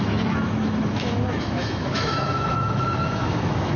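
Busy street ambience: a steady low rumble of traffic with people talking in the background. A sharp click comes about a second in, and a thin steady tone lasts about a second from just after the two-second mark.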